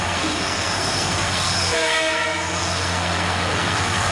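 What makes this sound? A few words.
diesel locomotive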